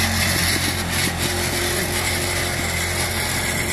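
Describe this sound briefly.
Duromax 208cc single-cylinder engine on a lawn-tractor go-kart running steadily at speed, governor removed and a rev-limiting ignition coil fitted.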